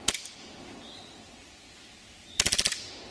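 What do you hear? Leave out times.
WE G18C Gen4 gas blowback airsoft pistol firing.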